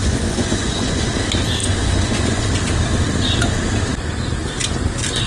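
A metal spoon scraping and tapping fat into a non-stick cooking pot, with one sharp click about one and a half seconds in and scattered light ticks, over a steady low hum.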